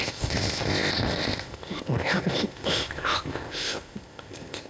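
Mock snoring voiced for a sleeping puppet, with rustling as the fabric puppets are moved against the bedding for about the first second and a half.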